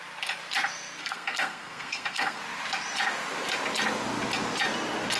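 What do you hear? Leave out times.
Hydraulic engine hoist being pumped by its handle to lift a car engine.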